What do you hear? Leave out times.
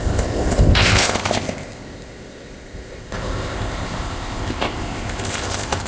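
A car's tyre rolling slowly over objects on paving and crushing them, with cracks and crunches over the low, steady hum of the idling engine.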